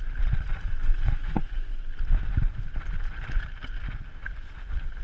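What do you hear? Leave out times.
Mountain bike riding fast down a dirt singletrack: a low rumble of wind on the microphone and tyres over the dirt, with a steady high buzz and rattles and sharp knocks from the bike over bumps.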